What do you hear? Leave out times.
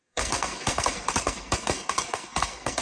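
Rapid handgun fire from two shooters firing together.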